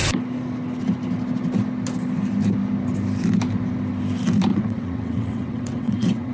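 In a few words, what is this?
kitchen knife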